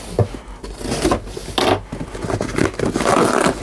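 Utility knife cutting through the packing tape on a cardboard box, a run of short scrapes and rips, then the cardboard flaps pulled open with a longer rasp near the end.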